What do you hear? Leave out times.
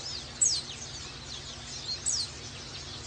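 White-eyes (pleci) calling.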